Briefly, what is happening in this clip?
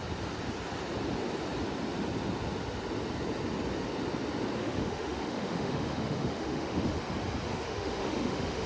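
Atlantic surf breaking and washing up a sandy beach.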